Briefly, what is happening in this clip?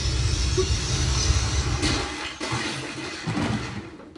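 Television soundtrack.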